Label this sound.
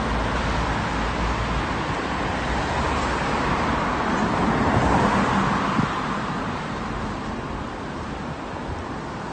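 tram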